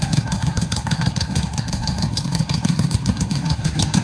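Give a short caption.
Honda GX620 V-twin engine running steadily with a fast, even firing beat.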